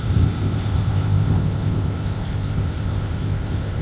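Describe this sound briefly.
Island Packet 420 sailboat's inboard diesel engine running steadily under way, a continuous low drone with faint thin steady tones above it.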